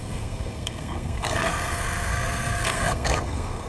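Video camera's zoom motor running for about two seconds: a steady whir that starts and stops with clicks, with a single click about a second before it.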